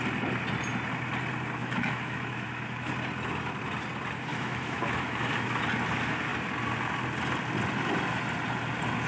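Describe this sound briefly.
JCB 3DX backhoe loader's diesel engine running steadily while the backhoe digs and loads, with occasional sharp knocks.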